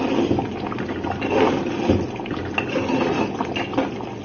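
Metal spoon stirring thick tamarind curry in a clay pot: quiet wet sloshing, with a few faint knocks of the spoon.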